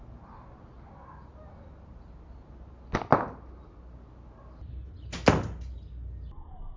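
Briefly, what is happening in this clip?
Slingshot shots at a hanging bottle-cap target.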